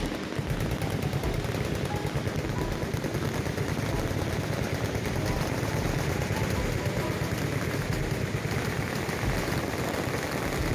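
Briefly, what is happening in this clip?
Many machine guns firing full-auto at once, a dense, continuous rattle of gunfire.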